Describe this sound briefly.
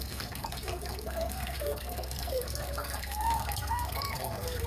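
A faint human voice wavering up and down in pitch, heard in short stretches over a steady background hiss, with light clicks and rustles throughout.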